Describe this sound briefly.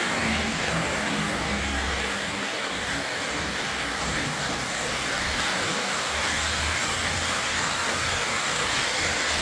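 Model train running on a three-rail 027 layout: a steady rumble and clatter of wheels on track with a low motor hum.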